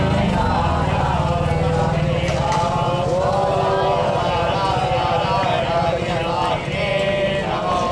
Soundscapes > Other
Loud India (Flower Please) Uttranchal India Rishikesh Swargashram
Sound recorded in India where I explores the loudness produced by human activity, machines and environments in relation with society, religion and traditional culture.